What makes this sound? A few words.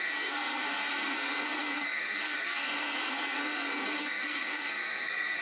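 wood lathe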